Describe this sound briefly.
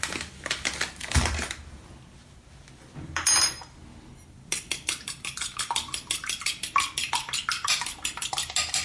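A fork beating raw eggs in a ceramic bowl, clicking rapidly and evenly against the sides, growing louder as it goes.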